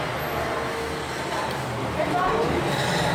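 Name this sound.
speech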